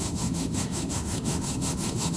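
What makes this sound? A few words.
paint roller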